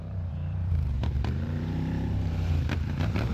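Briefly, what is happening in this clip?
Polaris Scrambler 1000 XP ATV's twin-cylinder engine and exhaust revving up and down repeatedly as it accelerates hard, riding away and back.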